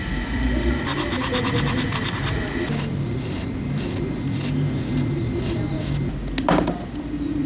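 Sandpaper on a wooden sanding stick scraping the edge of a small plastic model-kit part, first in quick back-and-forth strokes, then in slower, spaced strokes. There is a single sharp click near the end.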